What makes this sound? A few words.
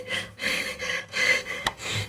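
breathing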